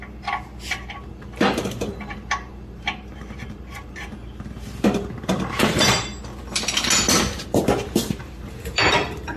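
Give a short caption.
Hand tools clinking and clattering against the steel steering linkage of a squarebody Chevy truck as the tie rod end nuts are worked loose with a wrench.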